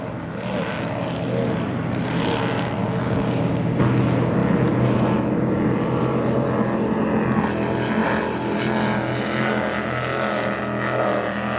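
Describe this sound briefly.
Go-fast offshore powerboats passing at speed, their big engines running hard with a steady drone of engine tones as one boat after another goes by.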